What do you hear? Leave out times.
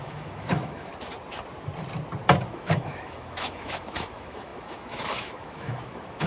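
Portable sheet-metal tent stove being assembled by hand: irregular metal knocks, clanks and rattles as its parts and chimney pipe are fitted, with boots shifting on snowy ground.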